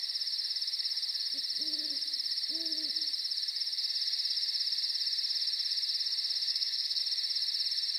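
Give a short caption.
Countryside night ambience: a steady high-pitched chorus of night insects.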